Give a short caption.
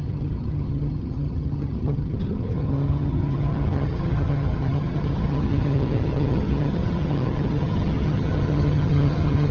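Scania OmniLink CL94UA articulated city bus heard from on board. The engine runs at idle.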